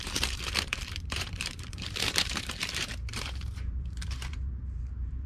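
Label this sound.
packaging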